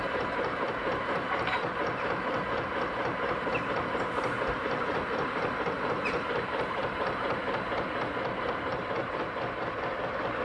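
An older narrowboat's diesel engine chugging steadily under way, a rhythmic boom-boom-boom beat.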